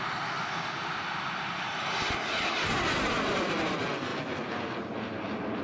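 Thai bang fai black-powder festival rocket burning as it lifts off and climbs: a continuous rushing roar that swells about two and a half seconds in, then takes on falling, sweeping tones as the rocket rises away.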